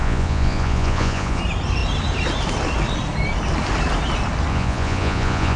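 A steady low hum with birds chirping in short, high calls.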